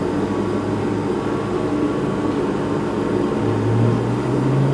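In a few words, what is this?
plastic bag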